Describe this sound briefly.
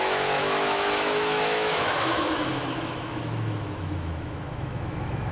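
Twin-turbocharged 427 cubic-inch LS V8 making a full-throttle dyno pull on 14.7 psi of boost, its pitch climbing steadily.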